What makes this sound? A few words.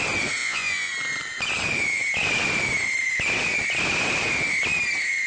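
firework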